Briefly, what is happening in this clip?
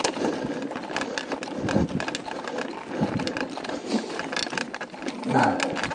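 Mountain bike ridden fast over a rough, stony dirt trail: its tyres crunch on loose gravel while the bike clatters and knocks irregularly over bumps and rocks.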